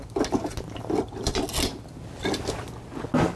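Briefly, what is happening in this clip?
Soju being swallowed straight from the bottle in small gulps.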